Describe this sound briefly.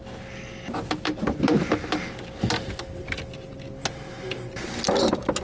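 Handling noise of battery cables and their terminals being fitted onto battery posts.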